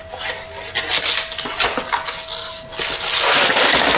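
A cardboard box being opened and a plastic-wrapped handheld vacuum cleaner being slid out of it. There is light scraping and rubbing at first, then louder crinkling and rustling of the packaging about three and a half seconds in.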